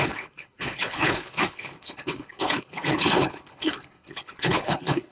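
Close-up eating noises: irregular crunching and chewing of food, with food being handled at the table.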